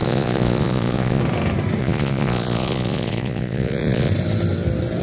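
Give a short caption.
Many Vespa scooter engines running together, a steady dense engine drone with no breaks.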